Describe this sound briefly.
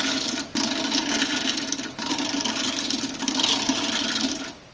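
A Lollipopter kinetic toy being twisted in the hands, its many stacked discs shifting and clicking against each other in a continuous rough clatter.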